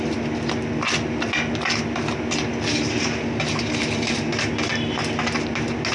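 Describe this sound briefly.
Metal spoon tapping and scraping over a naan and its plate while spreading butter.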